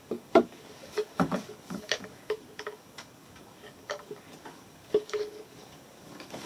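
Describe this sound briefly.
Scattered clicks and light knocks of hands at work on an engine: a plastic oil jug set down and the engine's dipstick drawn out.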